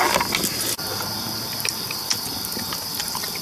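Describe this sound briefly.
Insects keeping up a steady, high-pitched chorus.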